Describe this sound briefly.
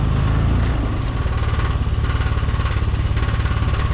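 Norton Commando 850's parallel-twin engine running as the motorcycle is ridden at low speed, with wind rush on the microphone.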